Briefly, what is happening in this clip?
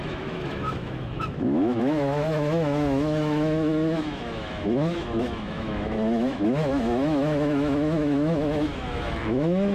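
2024 KTM SX 250 two-stroke motocross engine ridden hard, revving up and dropping back over and over as the throttle opens and shuts around the track.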